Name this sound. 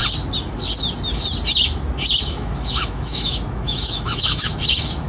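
nestling birds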